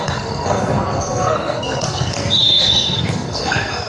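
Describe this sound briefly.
Indoor volleyball play in a large, echoing hall: volleyballs being struck and bounced, with short shrill tones cutting through.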